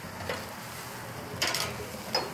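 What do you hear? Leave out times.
New York strip steaks flaming on a Landmann grill.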